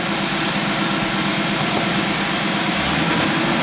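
Ford Mustang GT's 5.0-litre V8, heard inside the cabin, idling steadily just after a fresh oil change with no knocking noise: the lifters and cams are getting enough oil. About three seconds in, the revs begin to climb.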